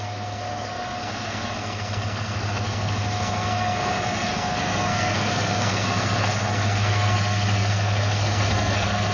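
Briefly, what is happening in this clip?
BNSF diesel-electric freight locomotives running with a steady, deep engine drone as they lead a loaded coal train past at close range.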